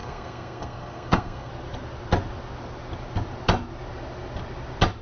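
Sharp metal knocks, four or five about a second apart, from a lock-nut wrench and ratchet being worked on an ATV's rear axle lock nut.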